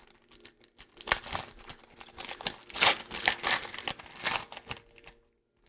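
Foil trading-card pack wrapper being torn open and crinkled by hand, in irregular crackling bursts that die away near the end.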